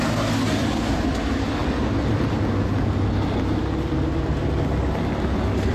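Road traffic on a wet street: a steady wash of vehicle noise that swells at the start and then eases slightly, with a low engine hum underneath.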